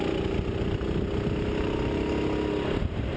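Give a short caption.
Go-kart engine heard from the driver's seat under racing load, its pitch rising and dropping again and again as the throttle comes on and off through the corners.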